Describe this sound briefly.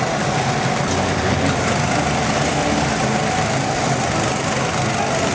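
Several small go-kart engines running together in a steady drone as a line of karts drives past on the track.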